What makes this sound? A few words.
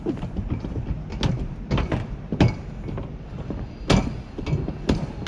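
footsteps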